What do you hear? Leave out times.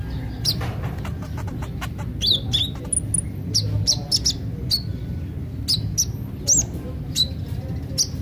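Male Van Hasselt's sunbird (kolibri ninja) singing: a rapid, irregular run of sharp high chirps and short falling notes, broken by quick little trills, over a low steady background hum.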